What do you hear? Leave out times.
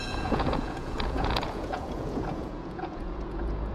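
Nissan Patrol Y60 driving over a rough dirt track, heard from the cab: a steady low engine and road rumble with a few sharp knocks and rattles as it bumps over ruts.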